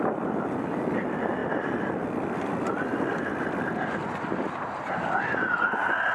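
Wind noise on a helmet camera moving fast along a dirt trail, with a steady rushing sound throughout. A wavering high whine comes and goes in the second half.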